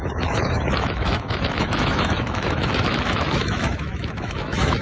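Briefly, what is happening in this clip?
Gale-force wind, reckoned at 60-plus mph, buffeting the microphone and a backpacking tent. The flysheet flaps and snaps in rapid, continuous cracks.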